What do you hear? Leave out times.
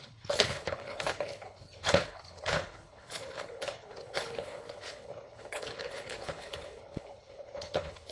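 Plastic balls rolling and rattling round the tracks of a tiered cat ball-track tower toy as a kitten bats at them.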